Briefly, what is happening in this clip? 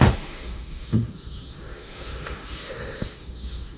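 Scattered metallic clinks, clicks and knocks of a brake drum and hand tools being worked on a car's front wheel hub.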